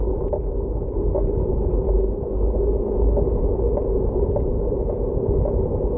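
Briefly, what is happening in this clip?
Wheels rolling steadily over an asphalt path, with wind rumbling on the microphone and scattered small knocks from bumps.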